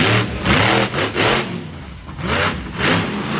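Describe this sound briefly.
Monster truck supercharged V8 engines revving hard, the pitch climbing and dropping again and again.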